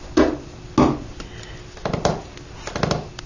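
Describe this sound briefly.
Footsteps walking away.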